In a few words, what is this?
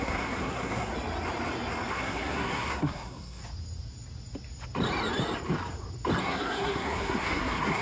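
ride-on toy car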